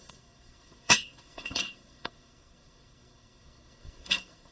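Light metallic clinks of small hand tools and tiny parts being set down on a workbench. There is a sharp clink about a second in, a few lighter ones over the next second, and two more near the end.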